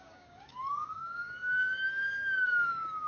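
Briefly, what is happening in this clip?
Emergency vehicle siren sounding a slow wail: each cycle rises quickly.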